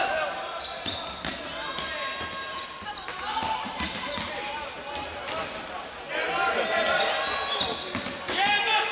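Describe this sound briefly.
Indoor ultimate frisbee game: players calling and shouting to each other across an echoing sports hall, with running feet thudding on the wooden court floor.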